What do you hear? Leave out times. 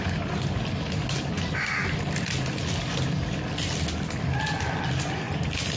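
Metal spatula clinking and scraping against a metal wok of simmering curry over a steady low hum.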